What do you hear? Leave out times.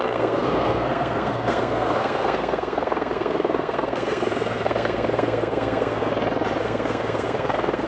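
Mil Mi-24 Hind attack helicopter in flight, its main rotor and twin turboshaft engines running loud and steady.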